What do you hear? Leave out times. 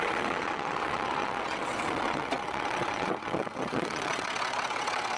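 International 4700 dump truck's diesel engine idling steadily.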